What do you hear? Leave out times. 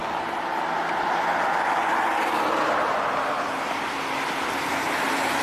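Cars passing on a multi-lane road.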